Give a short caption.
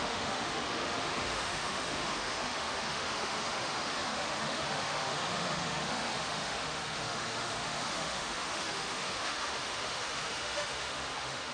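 Railway track-field ambience.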